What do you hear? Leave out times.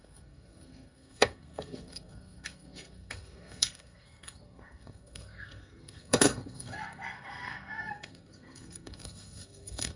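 Bonsai shears snipping and a root hook scraping through root-bound soil and fibrous roots: a string of irregular sharp clicks and scratches. Chickens call in the background.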